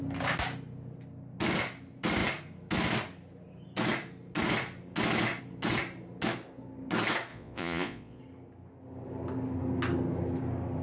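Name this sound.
airsoft rifle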